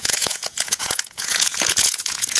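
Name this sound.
card pack wrapper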